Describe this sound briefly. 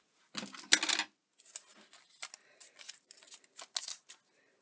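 Small papercraft pieces being handled.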